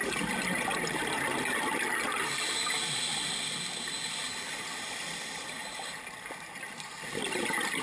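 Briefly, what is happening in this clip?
Underwater scuba breathing: bubbling and gurgling of exhaled air from a diver's regulator, in several long bursts with quieter pauses between breaths.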